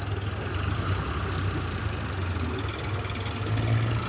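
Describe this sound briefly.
Eicher 557 tractor's diesel engine running steadily.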